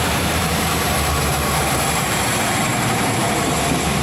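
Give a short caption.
Alstom Coradia LINT diesel railcar passing close by: a steady rumble of its engine and wheels on the rails.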